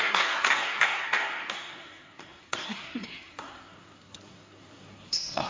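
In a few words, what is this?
table tennis ball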